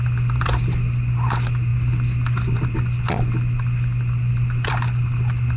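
Small model Atkinson-cycle engine turned over slowly by hand, unfuelled, its valve gear and linkage giving a few light clicks about one to two seconds apart, the loudest near the middle, over a steady low hum.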